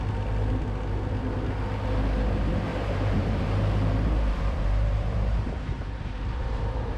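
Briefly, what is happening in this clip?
Boat engine running steadily under way, a constant drone with deep rumble, with wind buffeting the microphone.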